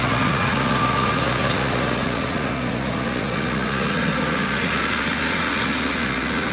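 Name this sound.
tractor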